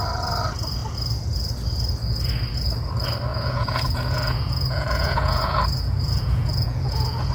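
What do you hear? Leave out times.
Hen giving a series of drawn-out calls, the nest call of a hen about to lay an egg, over a steady high chirring of crickets.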